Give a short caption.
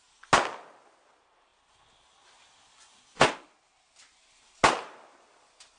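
A chain of fuse-linked 'white spider' fireworks going off one after another: about two dozen sharp bangs, each with a short fading tail.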